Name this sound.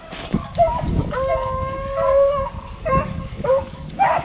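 beagle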